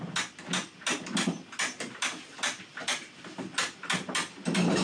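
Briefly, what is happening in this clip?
Steam-bending form being clamped up.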